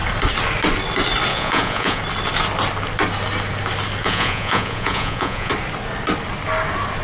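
Steel spoon clinking and scraping against a stainless steel pan while stirring thick tamarind paste cooked down to a paste, a run of irregular sharp clicks that stops about six seconds in.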